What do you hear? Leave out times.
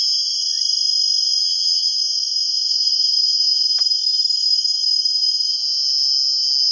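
Steady, high-pitched chorus of insects such as crickets, several singing at different pitches without a break.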